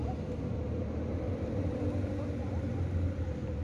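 Road traffic: a steady low rumble of motor vehicles running on the road nearby, with a held hum underneath and no sharp events.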